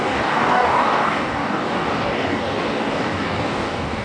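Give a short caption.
Double-stack container freight train rolling past, its well cars' wheels clattering steadily over the rail joints, heard from inside a car.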